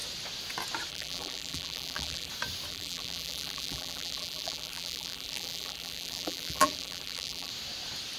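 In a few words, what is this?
eating utensils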